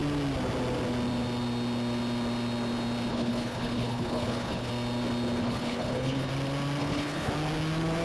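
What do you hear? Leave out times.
Skybug RC model plane's motor and propeller heard up close from under the wing, running at a steady pitch in flight.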